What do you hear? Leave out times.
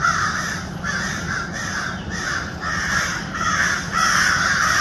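A dense, continuous run of harsh calls, almost without pause.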